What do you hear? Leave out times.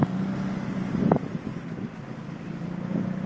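Lifeboat launch tractor's diesel engine running steadily as it tows a lifeboat on its trailer across the sand, with wind buffeting the microphone and a few sharp knocks.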